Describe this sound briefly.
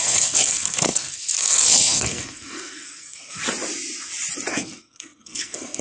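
Footsteps and brushing through dry leaves, pine needles and twigs on a forest floor, with a few sharp snaps.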